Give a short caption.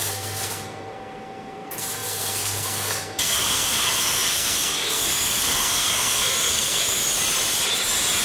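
Electric welding arc hissing and buzzing in three short runs on a steel tube frame.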